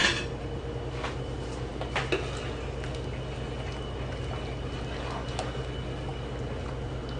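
Soup being stirred with a ladle in a stainless steel pot: liquid sloshing, with a few light knocks of the ladle against the pot, over a steady low hum.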